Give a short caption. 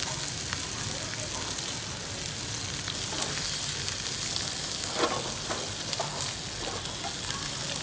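Pieces of sturgeon sizzling in hot oil in a non-stick frying pan over charcoal, a steady hiss full of fine crackles and pops. A few sharp clicks stand out.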